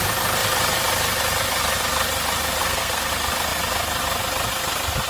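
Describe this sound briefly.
Case A336BD six-cylinder diesel engine of a 1980 Case W14H wheel loader idling steadily, with a steady tone over the engine note.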